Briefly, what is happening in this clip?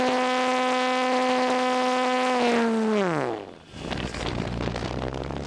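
Electric motor and propeller of a ParkZone T-28 RC plane, heard from on board, whining steadily at high throttle.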